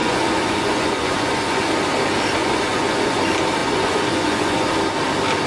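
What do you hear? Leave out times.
Small milling machine running steadily with a countersink bit in its chuck: an even mechanical hum with a couple of steady tones, broken only by a few faint light ticks.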